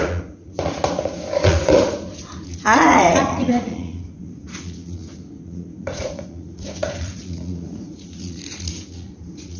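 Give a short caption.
Thin plastic crinkling and rustling in many small, irregular clicks.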